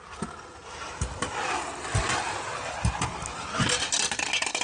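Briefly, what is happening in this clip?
Skateboard wheels rolling over a rough concrete driveway.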